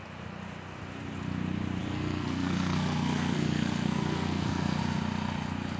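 A three-wheeler auto-rickshaw's engine approaching and passing close by on a wet road, growing louder from about a second in, loudest around the middle, then fading. Steady rain hiss underneath.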